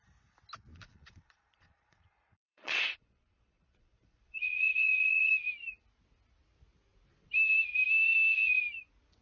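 A small plastic whistle held in a golden retriever's mouth sounds twice, two long, steady, high-pitched blasts of about a second and a half each. Before them, about two and a half seconds in, there is a short sharp noise.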